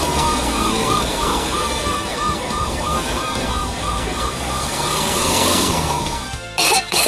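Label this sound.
siren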